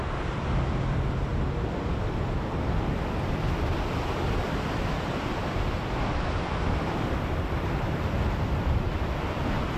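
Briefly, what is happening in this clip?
Steady rush of wind buffeting a bare, handlebar-mounted action-camera microphone on a moving bicycle, with storm waves surging and breaking underneath.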